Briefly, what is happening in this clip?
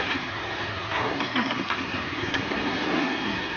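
Scattered plastic and metal clicks and knocks as an induction-motor pressure washer's motor and pump unit is handled and lifted out of its plastic housing during disassembly.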